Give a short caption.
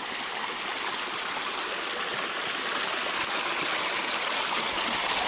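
Shallow rocky stream running and splashing over stones, close to the microphone.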